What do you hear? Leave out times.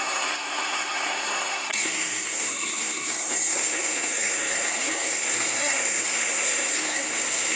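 Electric grinding machine running steadily, a continuous whine made of several steady tones.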